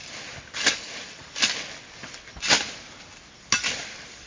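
Long-handled tool chopping down into tall weeds and brush: five sharp, swishing strokes, about one a second.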